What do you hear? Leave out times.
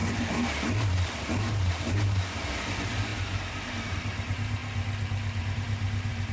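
Freshly built 2054cc air-cooled VW Type 1 flat-four with twin carburetors, just through its cam break-in, running.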